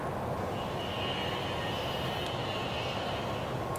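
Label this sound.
outdoor ambience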